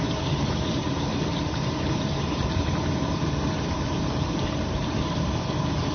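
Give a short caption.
Large aluminium pot of mutton curry simmering over a gas burner: a steady bubbling with the burner's low rumble underneath.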